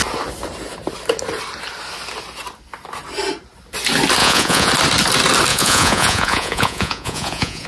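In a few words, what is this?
paper bag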